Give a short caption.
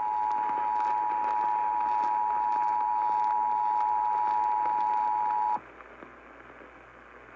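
Emergency Alert System broadcast over AM radio, heard through a Sangean CL-100 radio's speaker over AM static.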